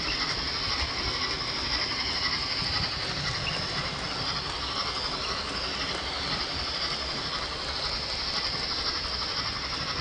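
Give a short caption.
Model train running on the layout's track, heard from a camera riding on board: a steady rattle and clicking of the wheels over the rails and points.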